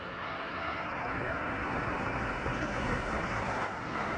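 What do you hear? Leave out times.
Long freight train passing close beneath.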